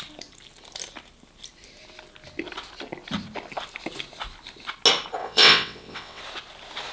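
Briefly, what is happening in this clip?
Close-miked eating sounds of a man biting and chewing a soft grilled tomato, with small wet clicks.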